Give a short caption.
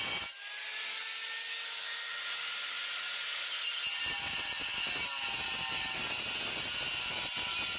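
Handheld angle grinder cutting porcelain tile: a loud grinding screech over the motor's steady whine.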